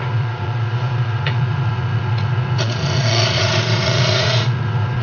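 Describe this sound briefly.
Harbor Freight benchtop mini wood lathe running steadily while a gouge makes a cleanup cut on a spinning wooden bowl blank, the cutting hiss coming in several passes over the motor's hum.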